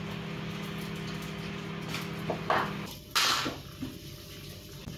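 A steady low hum that stops a little under three seconds in, then a few sharp knocks of a drinking glass and a ceramic mug on a stone tabletop as they are set down and picked up, the last knock the loudest with a brief ring.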